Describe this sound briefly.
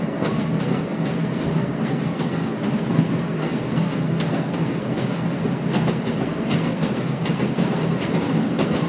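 New York subway train running on elevated track, heard from inside the car: a steady running noise and low hum, with the wheels clicking over the rail joints.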